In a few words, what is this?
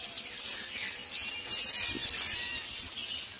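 bird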